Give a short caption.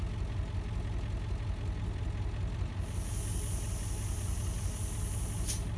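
Kenworth K100 cabover truck's diesel engine idling, with air-brake hissing and puffs of released air.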